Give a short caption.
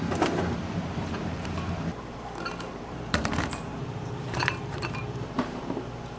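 Thick bean soup being stirred and ladled, with pouring and dripping liquid. Scattered sharp clinks and knocks ring out as the metal ladle and pot meet the ceramic bowls.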